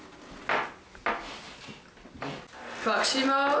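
Two short scraping knocks, about half a second apart, from hands working dough on a metal baking sheet that shifts on a wooden table, then a young woman starts speaking near the end.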